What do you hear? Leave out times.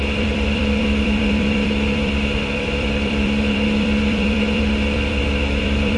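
Steady flight-deck noise of an Airbus A319 in flight: a rushing of airflow over a low hum, with a few steady tones.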